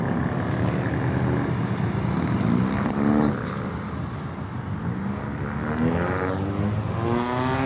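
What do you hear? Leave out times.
Cars in a street cruise driving past, engines revving and accelerating with rising pitch several times over steady traffic noise.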